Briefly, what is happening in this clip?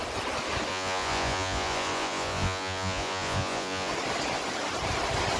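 Heavy rain pouring down steadily on a waterlogged dirt yard and trees, an even hiss of rain.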